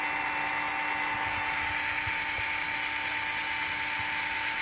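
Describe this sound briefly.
An 18-volt cordless drill running steadily at full speed, spinning a propeller shaft in the water as a home-made kayak motor, with a steady whine.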